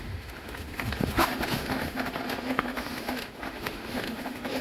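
Mountain bike rolling over a hard dirt-and-stone trail: tyres crunching and the bike rattling, with irregular clicks and knocks from bumps, the sharpest about one and a half seconds in.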